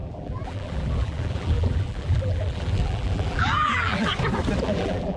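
Steady rushing noise with a low rumble, and one high-pitched squeal about four seconds in.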